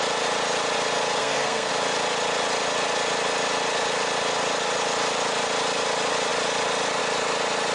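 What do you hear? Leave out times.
Tractor engine running steadily, heard close up from on the machine as it pulls a fertilizer spreader across the field.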